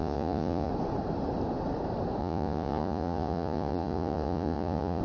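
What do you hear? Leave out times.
Steady, low rushing of a fast, high river current.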